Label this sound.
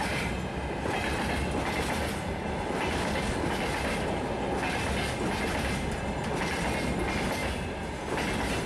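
freight train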